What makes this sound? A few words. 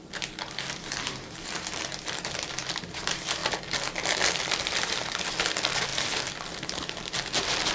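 plastic bag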